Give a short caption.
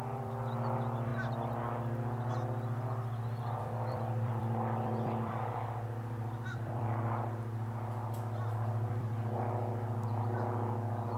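Propeller aircraft engines droning overhead.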